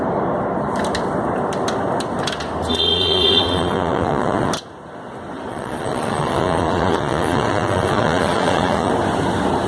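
Steady hiss of traffic on a wet street with breeze on the microphone, and a brief car horn about two and a half seconds in. The noise drops out suddenly about four and a half seconds in and slowly swells back.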